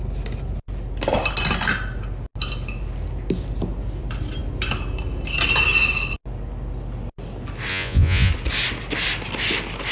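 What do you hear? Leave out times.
Clinks, knocks and rustling of plastic cosmetic containers and salon supplies being handled and set in place.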